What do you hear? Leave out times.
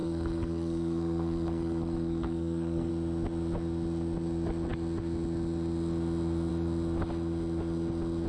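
Outboard motor driving an inflatable boat along at a steady cruising speed: an even hum whose pitch does not change.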